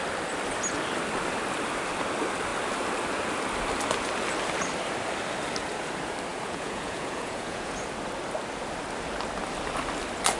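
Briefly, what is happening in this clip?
Goat River running steadily over a shallow stony bed, an even rushing of water.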